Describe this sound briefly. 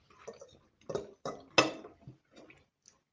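Close-up eating sounds: spaghetti slurped and fried chicken chewed, with wet smacks and clicks.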